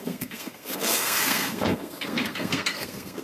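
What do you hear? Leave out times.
Woven plastic sacks of harvested coffee being shoved and dragged across a wooden truck bed, rustling and scraping.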